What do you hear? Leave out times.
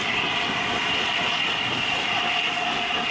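Peppercorn A1 class 4-6-2 steam locomotive 60163 Tornado running a train into the station, the train sound growing as it nears, over a steady hum of road traffic from an overhead flyover.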